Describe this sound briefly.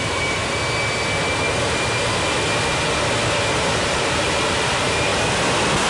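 Jet-turbine engine of a jet-powered semi truck running with flames shooting from its exhaust stacks.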